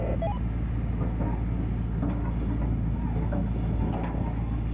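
Steady low diesel rumble of heavy equipment working a shipyard slipway, with a few faint knocks and clanks.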